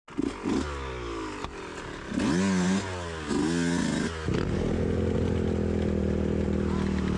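Yamaha dirt bike engine revving up and down with the throttle, then settling into a steady idle a little over halfway through. The sound cuts out briefly just after the start.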